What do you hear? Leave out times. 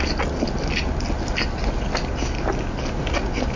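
Close-miked chewing of a nori-wrapped rice ball (onigiri).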